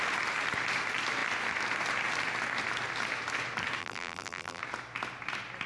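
An audience applauding at the end of a lecture: many hands clapping densely, thinning to scattered claps and fading out near the end.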